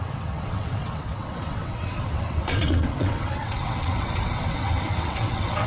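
Kitchenware clinking: a short clatter about two and a half seconds in, then several light, separate clinks, over a steady low hum.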